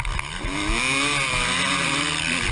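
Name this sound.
dirt bike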